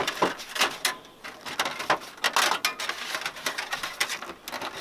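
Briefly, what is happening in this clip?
Wire being twisted and scraped against a beehive's metal-clad outer cover.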